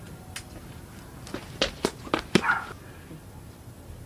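A front door being opened: a quick run of sharp clicks and knocks, about five in a second, from the door and its latch.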